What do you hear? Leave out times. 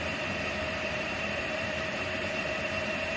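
Industrial Hobbies CNC square column mill running a test program without cutting: the spindle spins with a steady whine while the axes move the table at 40 inches per minute.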